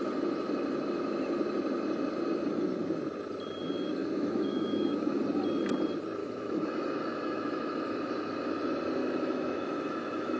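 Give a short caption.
Steady whirring of the scratch-built RC rollback's small electric winch motor and gearing as it draws a model pickup up the tilted bed.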